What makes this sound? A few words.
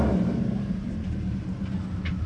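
car engine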